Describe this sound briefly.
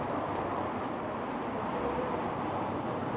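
City street traffic.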